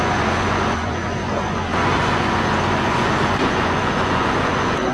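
Steady low rumbling background noise with a constant low hum.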